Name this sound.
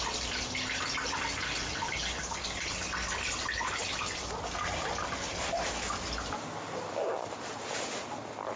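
urine stream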